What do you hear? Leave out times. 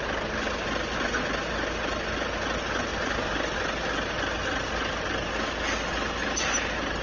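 Heavy truck running steadily.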